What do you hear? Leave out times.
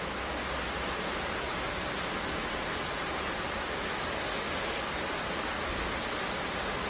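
Steady rain falling, an even, unbroken hiss with no thunder.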